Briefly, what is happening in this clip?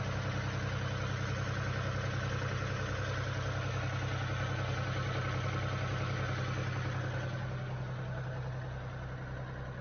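John Deere 5250 compact utility tractor's diesel engine idling steadily.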